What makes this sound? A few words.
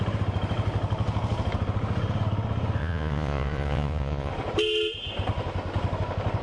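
motorcycle engine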